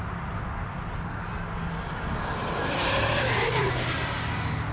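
A radio-controlled car speeds past about three seconds in, its motor whine rising and then dropping in pitch, over a steady low rumble.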